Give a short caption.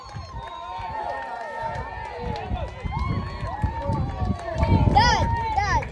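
Many high-pitched young voices calling and shouting over one another.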